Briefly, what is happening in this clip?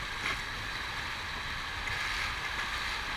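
Rushing whitewater of a rocky mountain river around an inflatable raft: a steady hiss of running rapids.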